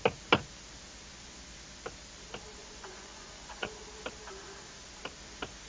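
Knocking on a wall: three quick knocks at the start, then fainter knocks in ones and twos at uneven gaps, as someone raps along the walls searching for something hidden.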